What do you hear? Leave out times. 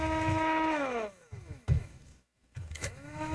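Cordless drill-driver backing out laptop screws.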